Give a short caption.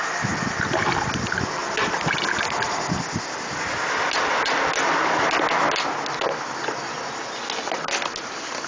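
A plastic bottle of cooking oil handled and poured into a small metal measuring cup.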